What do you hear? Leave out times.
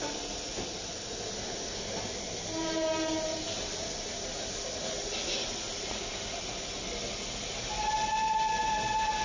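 Class B1a No. 251 coal-fired steam locomotive hissing steadily with escaping steam.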